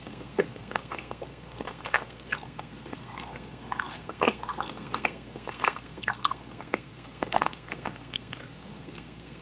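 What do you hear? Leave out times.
Open-mouthed chewing of sticky Swedish candy, with irregular wet smacks and clicks as the sweets stick to the teeth.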